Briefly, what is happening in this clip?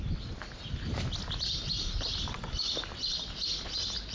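A small bird chirping.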